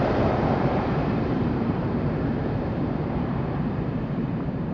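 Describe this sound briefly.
Boeing 737-900's CFM56-7B turbofan engines on landing approach, passing low directly overhead.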